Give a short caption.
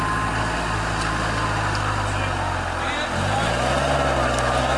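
Off-road 4x4 engines working in deep mud: one engine revs hard.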